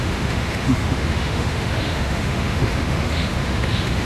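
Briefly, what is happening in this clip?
Steady, even hiss of light rain falling on the ground and leaves.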